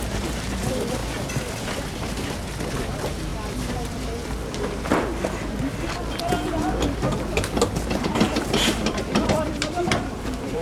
berlin, maybachufer: wochenmarkt - the city, the country & me: market day
a walk around the market, cold and snowy winter evening, market is finished, marketeers dismantle their market stalls
the city, the country & me: december 17, 2010